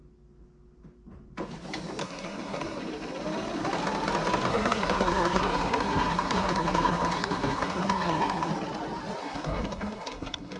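Giraffe Tools Grand Falls pressure-washer hose reel retracting its 100 ft hose on its own: a fast clicking whir that starts about one and a half seconds in, rises in pitch and holds steady for several seconds, then slows near the end.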